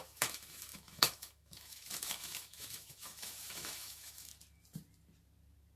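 Plastic shrink-wrap film being torn and pulled off a cardboard box, crackling and crinkling, with one sharp crackle about a second in. The crinkling dies away after about four and a half seconds, with a single click near the end.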